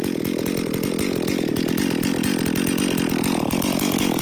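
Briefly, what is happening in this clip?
Stihl 034 Super two-stroke chainsaw, rebuilt with the base gasket deleted and a ported muffler, run at high revs.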